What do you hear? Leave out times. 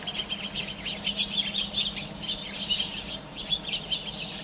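A covey of quail foraging and keeping up a steady stream of soft, quick overlapping chirps and ticks, the contact calls of a feeding flock.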